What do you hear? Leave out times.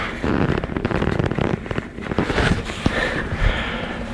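Crumpled paper crinkling and rustling in irregular bursts as a puppy chews, shakes and carries it.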